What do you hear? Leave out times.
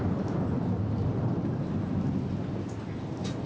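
Thunder rumbling low and continuously over steady rain.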